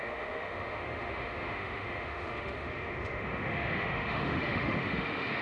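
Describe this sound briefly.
Four turbofan engines of a Boeing 747-400F freighter at takeoff thrust during the takeoff roll.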